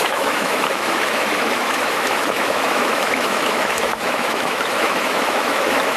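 Shallow rocky stream rushing over stones, a steady hiss of flowing water, with a few faint knocks of stones being set in place.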